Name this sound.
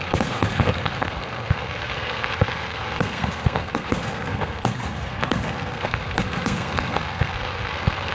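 fireworks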